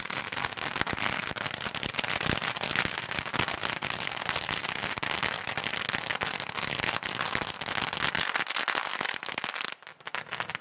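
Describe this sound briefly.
Long strings of firecrackers going off continuously around the burning king boat: a dense, rapid crackle of many small bangs.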